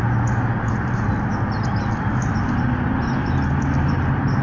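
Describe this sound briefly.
Steady outdoor background from a nest-camera microphone: a continuous hiss with a low hum that shifts in pitch now and then, dotted with many faint, short, high chirps or ticks.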